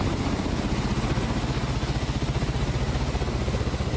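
Ka-52 Alligator attack helicopter flying low and close, its coaxial rotors beating in a fast, even pulse over a steady rushing noise.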